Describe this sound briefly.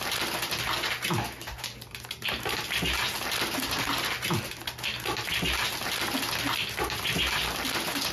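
Playing cards being shuffled and flicked.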